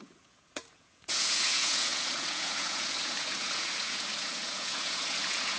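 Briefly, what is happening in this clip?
Potato cubes deep-frying in a kadai of hot oil, giving a loud, even sizzle.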